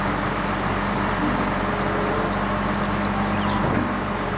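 Flatbed tow truck's engine running steadily at idle with its bed tilted and a small dump truck loaded on it. Birds chirp faintly in the background.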